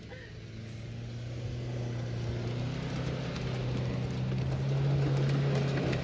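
Isuzu V-Cross pickup's diesel engine pulling steadily over rough ground. It grows louder through the middle and eases off near the end.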